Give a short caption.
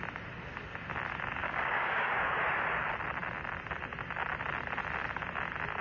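Radio static hiss on the Apollo 11 air-to-ground voice link between transmissions.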